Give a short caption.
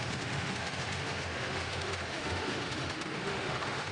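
HO scale model freight train rolling along the track, its small metal wheels making a steady, dense, rapid clicking clatter on the rails.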